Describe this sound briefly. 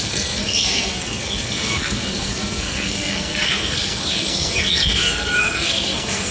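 Assorted bird calls.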